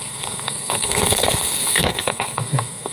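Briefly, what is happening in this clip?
Climbing perch flapping and thrashing on the line as it is lifted out of the water and grabbed by hand.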